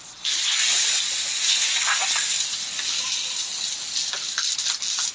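Garden hose water jet spraying onto wet concrete, a steady hiss that starts suddenly about half a second in, with scattered splashes.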